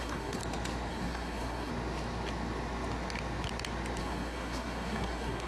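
Steady hum and hiss of a room air conditioner, with a few light clicks from handling the PSP and its USB cable, the loudest pair about three and a half seconds in.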